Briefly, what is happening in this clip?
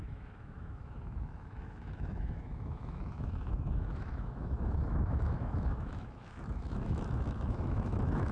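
Home-built 220 cc V4 four-stroke engine of a large radio-controlled model plane running in flight overhead, turning a three-blade propeller.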